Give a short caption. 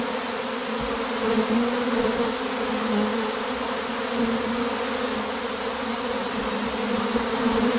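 Honey bee swarm buzzing, a steady, even hum of many wingbeats as bees fly off and around the clustered swarm.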